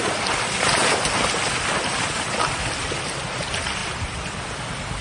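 Water rushing over a flooded weir, with splashing as a large crocodile crawls through it and wind buffeting the microphone. A brief low thump comes near the end.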